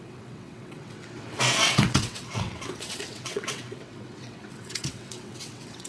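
Hands putting a phone aside and picking up a micro RC crawler chassis: after a quiet start, a rustle with a couple of soft knocks about one and a half seconds in, then light clicks and taps of plastic and metal parts being handled.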